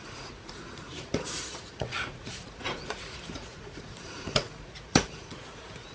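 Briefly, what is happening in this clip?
Paper rustling and scraping as folds in white card stock are pressed and creased with a bone folder, with a few sharp taps and clicks in between.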